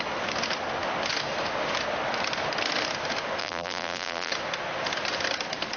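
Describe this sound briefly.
Bus cabin noise.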